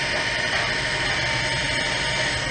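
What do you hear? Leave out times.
Hand-held power drill boring a small hole into a wooden lure body.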